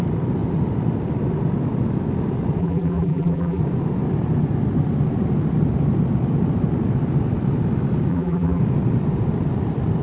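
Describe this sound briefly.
Steady cabin noise inside a Boeing 787-9 airliner: an even low rumble of airflow and engines, with a few faint clicks.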